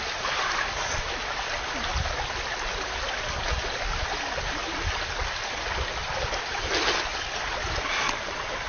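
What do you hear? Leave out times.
Steady rush of flowing stream water, with a few brief sounds over it.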